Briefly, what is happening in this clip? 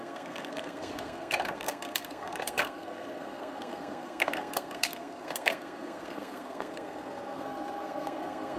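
Kodak Carousel S slide projector running with a steady fan hum.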